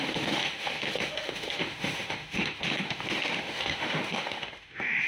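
Plastic bag of dry cat food crinkling and rustling as it is handled. Near the end a cat meows once, a short call that rises and falls.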